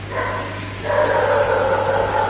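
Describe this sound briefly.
Steady running-water noise from an aquarium filter, with a low steady hum.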